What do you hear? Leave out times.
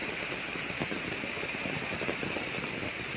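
Heavy typhoon rain falling steadily, an even, unbroken hiss.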